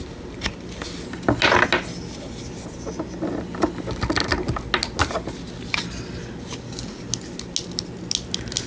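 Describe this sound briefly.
Wooden lamp-stand pieces being handled and pushed together, giving scattered light wooden clicks and knocks.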